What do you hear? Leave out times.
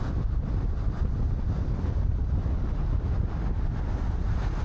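Steady road and wind noise of a car being driven: a constant low rumble with a softer rushing hiss above it, unchanging throughout.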